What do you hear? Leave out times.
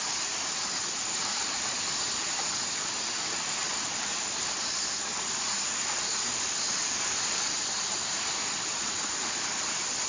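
Steady high-pitched drone of a summer cicada chorus, with a fainter pulsing call coming and going above it.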